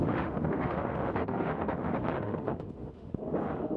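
Wind buffeting the camera's microphone while riding a bicycle, a loud, uneven rush that carries on through the whole stretch and eases a little near the end.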